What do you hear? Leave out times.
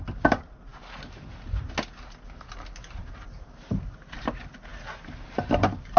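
Split firewood pieces clunking and knocking against each other as they are pulled from a stacked woodpile and gathered into an armload, in an irregular series of wooden knocks, a few of them louder.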